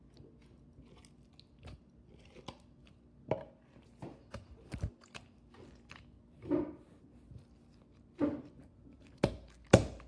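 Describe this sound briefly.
Bead-filled crunchy slime being squeezed and worked in its plastic jar: scattered crackles and pops that grow louder and more frequent.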